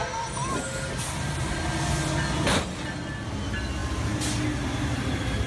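Norfolk Southern diesel freight locomotive passing close by at a road crossing: a steady engine and wheel rumble, with three sharp knocks from the wheels spaced about a second and a half apart.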